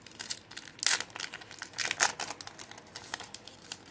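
The foil wrapper of a Pokémon card booster pack being torn open and crinkled by hand: irregular rustles and tears, with louder ones about one, two and three seconds in.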